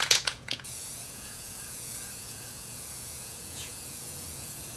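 Aerosol spray-paint can rattling briefly as it is shaken, then spraying in one long steady hiss from about a second in.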